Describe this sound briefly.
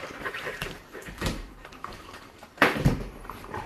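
Dogs' claws clicking and tapping on a tiled floor as huskies shift about.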